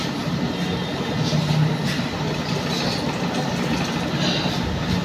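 Light metal clicks and clinks as a gear changer is fitted by hand into a motorcycle engine's crankcase: one sharp click at the start, then a few faint ones. A steady low hum runs underneath.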